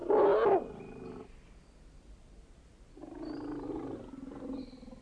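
Asian elephant calling twice: a short, loud roar about half a second in, then a lower, longer call around three and a half to four and a half seconds in.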